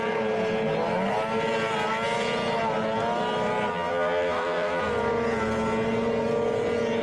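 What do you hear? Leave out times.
Outboard engines of several racing boats running at high revs, a loud steady engine drone whose pitch wavers up and down as the boats race past.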